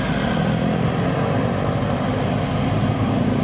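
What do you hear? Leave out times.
Road traffic passing close by: bus and motorcycle engines running steadily.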